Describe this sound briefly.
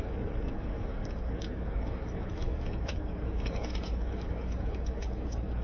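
Hands working waterproof tape around a corrugated plastic washer drain hose: scattered short crinkles, clicks and scrapes of tape and hose being handled.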